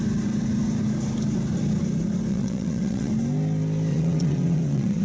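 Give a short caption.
Bentley Continental GTC Supersports' twin-turbo W12 accelerating through the gears.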